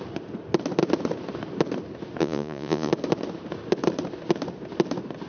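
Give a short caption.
Aerial fireworks fired in quick succession from one spot.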